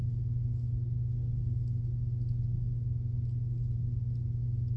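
Charcoal Goods Level 2 safety razor cutting through lather and beard stubble on the cheek in short, faint scraping strokes, over a steady low hum.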